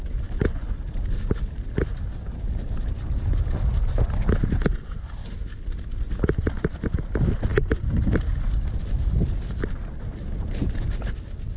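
Wind rumbling on the action camera's microphone as a hardtail mountain bike runs down a dirt trail, with the bike knocking and rattling over bumps in irregular bursts, busiest about a third of the way in and again past the middle.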